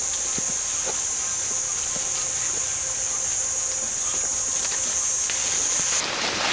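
Crickets trilling steadily in a night chorus. About six seconds in, the trill cuts off suddenly and a louder rustling, crackling noise takes over.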